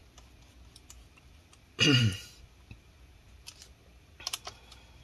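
Scattered light clicks and taps of small laptop screws, a screwdriver and a cooling fan being set into a laptop's chassis. About two seconds in comes a short grunt-like vocal sound, falling in pitch, the loudest thing heard.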